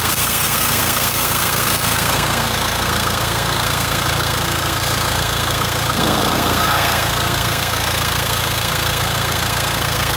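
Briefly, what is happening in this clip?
Steady low rumble of a road vehicle's engine idling.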